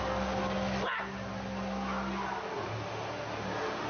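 Haunted-maze soundtrack effects: a held low drone tone under dense, harsh effect noise. A sharp break comes about a second in, and the drone stops about two and a half seconds in.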